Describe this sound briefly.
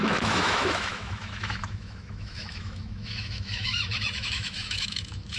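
Fishing reel working under load while a hooked fish is fought on a bent rod.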